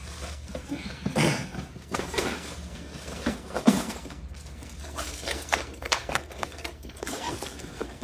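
Irregular knocks, taps and rustles of a phone being handled and moved about, over a steady low hum.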